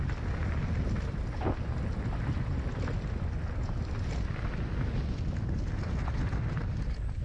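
Mountain bike riding a rough trail: wind rumbling on the microphone over a steady hiss of tyres, with scattered clicks and rattles from the bike.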